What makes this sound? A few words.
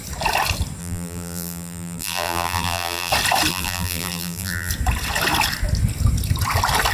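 water splashing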